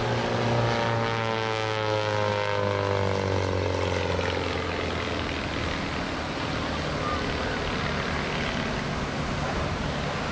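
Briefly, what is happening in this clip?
Pitts aerobatic biplane's engine and propeller droning overhead.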